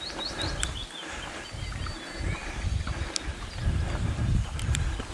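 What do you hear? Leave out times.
Woodland songbirds singing, a steady run of short high chirping notes repeated throughout, with a low uneven rumble underneath.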